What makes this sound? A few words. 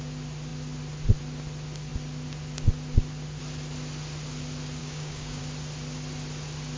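electrical hum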